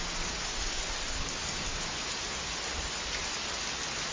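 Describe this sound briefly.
Heavy rain falling steadily on a roof as a dense, even hiss. Low rolling thunder rumbles under it several times.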